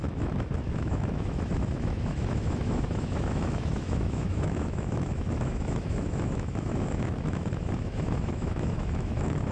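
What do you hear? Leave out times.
Heavy wind noise on the microphone of a BMW 850 GS motorcycle riding at a steady pace, with the bike's engine and tyres droning underneath.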